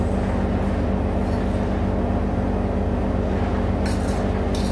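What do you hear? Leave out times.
Electric air cooler's fan motor humming steadily.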